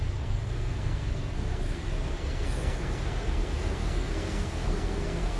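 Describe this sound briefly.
Steady low rumble of background noise, with no clear separate events.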